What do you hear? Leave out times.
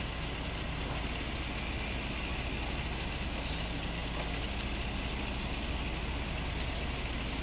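Caterpillar 324D L excavator's diesel engine running under hydraulic load as it digs and swings.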